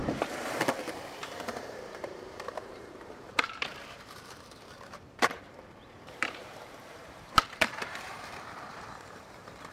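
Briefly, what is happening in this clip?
Skateboard on concrete.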